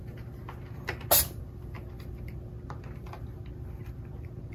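Scattered small clicks and crackles from cats licking and nosing at catnip on a corrugated cardboard scratcher, with one louder sharp crackle a little over a second in.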